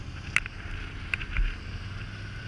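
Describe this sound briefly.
Polaris Sportsman 850 ATV engine running with a low rumble under wind hiss, with scattered sharp knocks and rattles.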